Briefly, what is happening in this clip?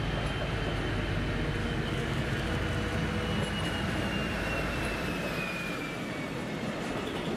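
Colas Rail class 56 diesel locomotive passing at the head of a fuel tank train.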